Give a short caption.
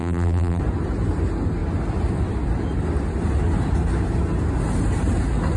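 Freight train of enclosed autorack cars rolling past at close range: a steady, loud rumble of steel wheels on the rails.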